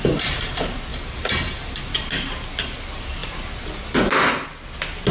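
Light metallic clicks and taps of a snap ring being worked by hand into its groove in a 4L80E overdrive clutch housing, with two louder knocks about a second apart near the end.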